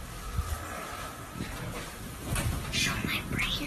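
A person whispering, faint and breathy, starting a little past halfway over quiet room tone.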